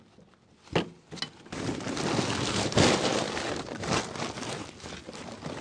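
A couple of sharp clicks about half a second in, then a plastic tarp crinkling and rustling in an irregular run as a person crawls and shifts about on it.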